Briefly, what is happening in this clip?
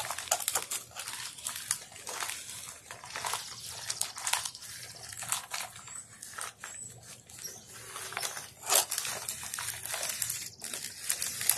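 Stiff, half-tanned deer hide crinkling and crackling irregularly as hands press and knead it, breaking the hide down to soften it into buckskin.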